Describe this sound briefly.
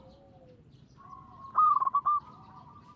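Zebra dove (perkutut) singing, phrase after phrase of rapid staccato cooing notes with short pauses between.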